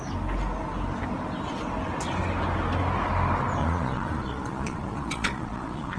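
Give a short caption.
Small birds chirping over a low steady background rumble.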